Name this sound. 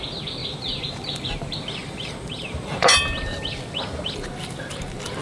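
bird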